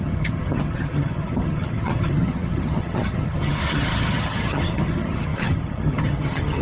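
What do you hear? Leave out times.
Interior of a Newag Impuls 2 electric multiple unit standing at a platform as it gets ready to depart.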